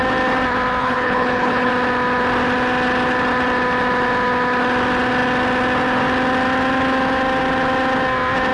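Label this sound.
motorcycle engine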